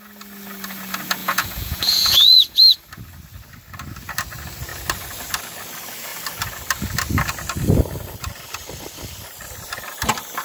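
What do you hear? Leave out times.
Wilesco D21 model steam engine's boiler whistle blown in short, shrill toots.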